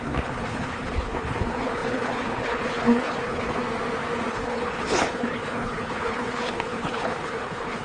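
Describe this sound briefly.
Honeybees buzzing around the entrance of a freshly installed hive: a steady hum, with a few brief sharper sounds.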